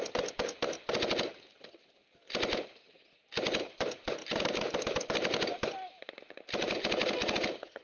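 C6 belt-fed 7.62 mm general-purpose machine gun fired close by in four bursts of rapid automatic fire. The longest burst lasts about two and a half seconds, and there are short pauses between the bursts.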